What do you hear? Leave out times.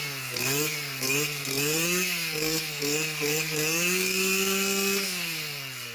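Stihl FS250 brush cutter's two-stroke engine revved up and down over and over under the throttle: quick blips, stretches held at high revs.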